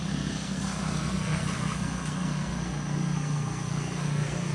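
A motor engine running steadily, a continuous low hum, with a thin steady high tone above it.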